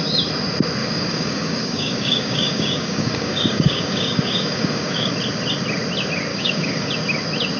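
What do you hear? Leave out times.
Small birds chirping in short, high, falling notes in irregular clusters over the steady hiss of a butane torch flame, with a few faint clicks.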